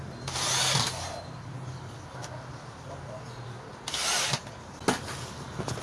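Power drill driving screws into rubber tire sidings: two short runs, one about half a second in and one near the middle, followed by a few sharp clicks near the end.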